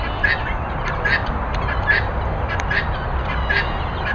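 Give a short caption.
A flock of helmeted guineafowl calling.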